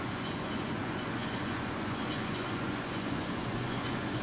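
Fire trucks' diesel engines running as the trucks roll slowly up the street, a steady low rumble.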